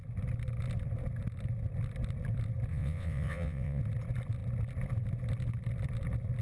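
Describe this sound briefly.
A vehicle engine running steadily at an even pace: a constant low drone with no change in speed.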